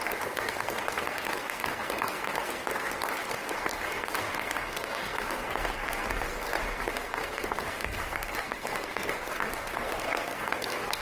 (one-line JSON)
{"title": "bonn, frongasse, theaterimballsaal, bühnenmusik killer loop - bonn, frongasse, theaterimballsaal, schlussapplaus", "description": "soundmap nrw - social ambiences - sound in public spaces - in & outdoor nearfield recordings", "latitude": "50.73", "longitude": "7.07", "altitude": "68", "timezone": "GMT+1"}